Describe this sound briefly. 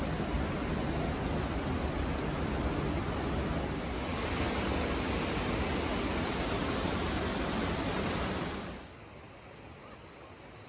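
Whitewater of the Partnach river rushing through a narrow rock gorge: a loud, steady rush of water.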